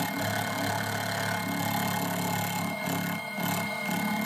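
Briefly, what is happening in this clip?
Milling machine spindle running with an end mill cutting a recess into a lathe topslide: a steady motor hum under a fine hiss of metal cutting, dipping briefly a few times.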